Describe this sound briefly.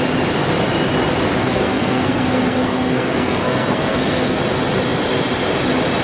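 LNER Azuma (Hitachi) train moving slowly along the platform: a steady rumble with a hum from its traction equipment and a faint high whine.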